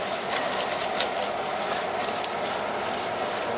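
Browned ground beef with garlic and hot sauce sizzling steadily in a large stainless steel pot, stirred with a wooden spoon, with a few light clicks of the spoon against the pot.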